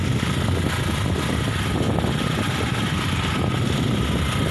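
Wind buffeting the phone's microphone on a moving scooter, a loud steady rush and rumble with road noise underneath.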